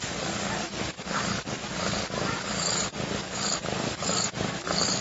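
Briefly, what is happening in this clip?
Seal-point mother cat purring steadily and closely while with her newborn kittens.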